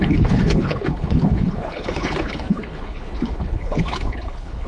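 Sea water lapping and sloshing against the hull of a small drifting boat, with wind noise and a few light knocks.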